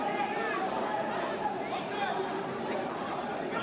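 Commotion of a packed crowd of lawmakers jostling in a large chamber: many voices talking and calling out over one another.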